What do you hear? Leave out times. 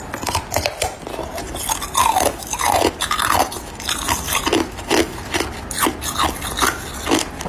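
A person biting and chewing a chunk of hard, clear ice: an irregular, rapid run of sharp cracks and crunches as pieces break off and are crushed between the teeth.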